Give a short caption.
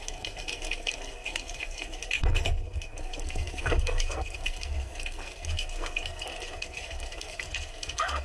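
Underwater ambience picked up by a diver's camera below the surface: a steady watery hiss with scattered sharp clicks and crackles and a few low thumps.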